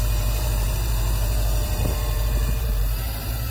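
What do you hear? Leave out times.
Subaru WRX's turbocharged flat-four boxer engine idling steadily with the bonnet open.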